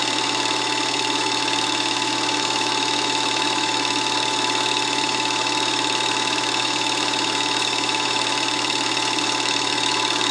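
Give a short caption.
Film projector running steadily: a constant mechanical whirr with a few held tones.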